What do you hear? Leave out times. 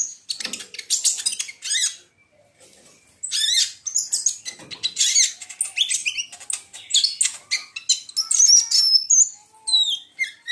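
Van Hasselt's sunbird (kolibri ninja) singing.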